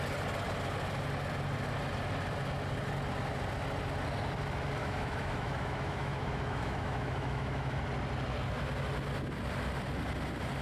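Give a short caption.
Diesel engines of big-rig semi tractors running as a line of trucks drives slowly past, a loud steady low drone.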